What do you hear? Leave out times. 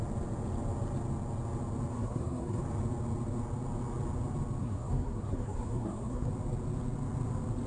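Steady engine drone of a passing aircraft, several tones slowly gliding down in pitch over a low rumble and growing slightly louder.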